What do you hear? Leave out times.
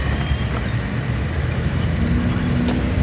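Car engine and road noise heard from inside the cabin while driving, a steady low rumble.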